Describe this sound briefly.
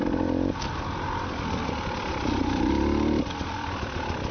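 2019 KTM 300 XC-W two-stroke dirt bike engine under way, the throttle opened and shut in many short bursts, several in quick succession, with a few longer pulls between.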